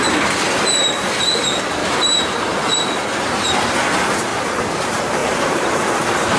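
Freight train of loaded tank cars rolling past, with the steady noise of steel wheels on rail. Short high-pitched wheel squeals repeat about twice a second through the first half, and once more near the end.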